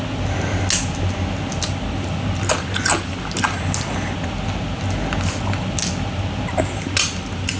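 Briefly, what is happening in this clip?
A person eating chicken nachos by hand: chewing, with scattered sharp crunches and clicks from the tortilla chips, over a low steady hum.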